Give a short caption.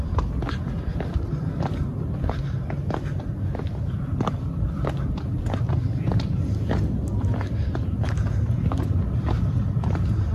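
Footsteps on a cobblestone path.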